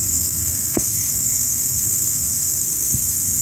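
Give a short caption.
Insects chirring in a steady, high-pitched chorus.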